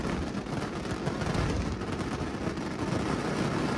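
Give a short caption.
Fireworks finale: aerial shells bursting in a dense, rapid barrage, the bangs so close together that they run into one continuous noise.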